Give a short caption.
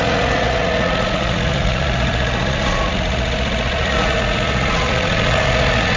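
John Deere 4200 compact tractor's diesel engine running as the tractor is driven about on pavement.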